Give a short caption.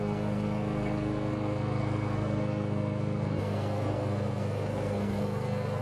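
Craftsman M230 walk-behind mower's 163 cc Briggs & Stratton engine running steadily under load while mowing grass. Its tone changes abruptly a few times, at cuts between recordings.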